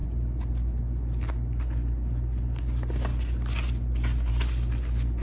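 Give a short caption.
Paper banknotes rustling and crinkling in irregular short bursts as they are handled and slid into a paper cash envelope, over a steady low hum.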